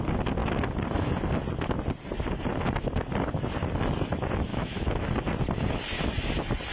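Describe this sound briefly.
Strong gusting wind in a heavy rainstorm, buffeting the microphone with uneven rushes over the rain's hiss.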